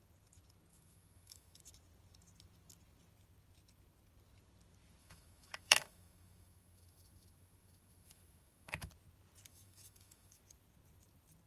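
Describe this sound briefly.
Hands handling and pressing small cardstock paper loops while gluing them, with faint paper rustles and five sharp taps or clicks spread through.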